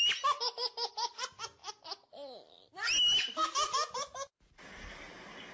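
A person's high-pitched squeal breaking into a quick run of laughter, twice; then a steady hiss.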